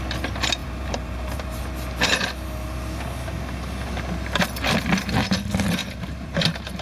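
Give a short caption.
Case 580L Turbo backhoe's diesel engine running steadily under digging load, with a steady whine over its drone.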